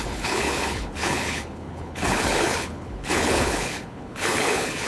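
Aerosol can of Ebin lace adhesive spray hissing in five short sprays, each under a second, about one a second.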